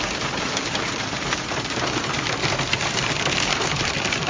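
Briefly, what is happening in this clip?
Hail and rain falling on a vehicle and the ground around it, heard from inside the vehicle: a steady, dense patter of many small hits.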